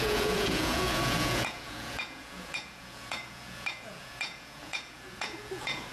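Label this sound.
hammer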